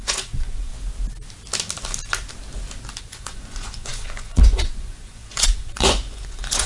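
Foil wrapper of a trading-card pack being torn open and crinkled by hand, a run of irregular rips and crackles with two sharper ones about halfway through and a second and a half later.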